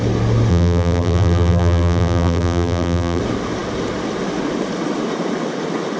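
Steady rush of flowing creek water, with a low steady hum under it that stops about three and a half seconds in.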